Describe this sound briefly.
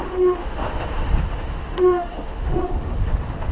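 Mountain bike descending a dry dirt trail.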